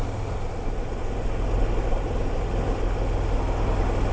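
Harley-Davidson Ultra Limited's V-twin engine running at a steady cruise while riding, a constant low engine note with road and wind rush over it.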